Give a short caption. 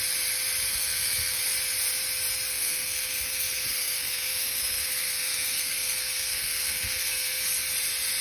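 High-speed air-turbine dental handpiece with a chamfer bur running steadily with a high hiss while shaving the axial walls and finishing line of a typodont lower molar preparation.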